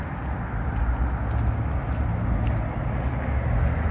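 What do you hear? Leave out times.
A car passing on the street.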